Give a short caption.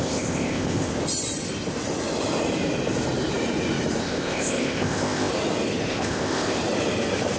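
Intermodal freight train's container cars rolling past at speed.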